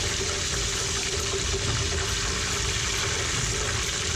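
Breaded mozzarella deep-frying in hot canola oil, a steady, dense sizzle. The cheese has begun to leak out at the edges of the breading, the sign the pieces are done.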